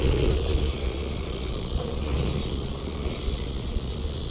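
Wind rumbling on the microphone under a steady, even insect chorus of crickets, with a brief rustle near the start.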